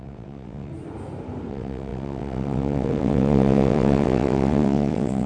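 A passing motor vehicle: a noisy engine-and-road sound swells to a peak about midway and then starts to fade.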